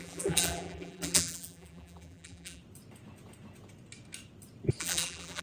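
Metal retractable tape measure being handled, with a few sharp metallic clicks and rattles in the first second and a half, then more clinking and handling noise near the end.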